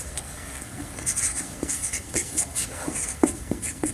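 Marker pen writing on a whiteboard: short scratchy strokes in quick runs with brief pauses between words.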